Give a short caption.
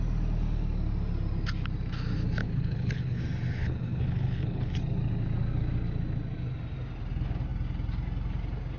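Heavily loaded Thaco Foland truck's diesel engine labouring at low speed, its revs rising and falling, with a thin high whine that glides up and down.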